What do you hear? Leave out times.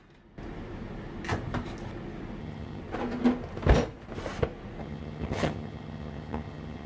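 Kitchen handling sounds while weighing baking ingredients.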